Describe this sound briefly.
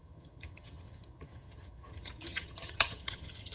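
A sheet of origami paper being folded and creased by hand: soft rustling and crinkling, with scattered sharp clicks.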